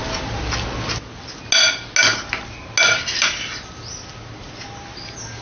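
Metal spoon stirring mashed potato dough in a glass bowl, scraping softly at first, then clinking sharply against the glass four times between about one and a half and three and a half seconds in.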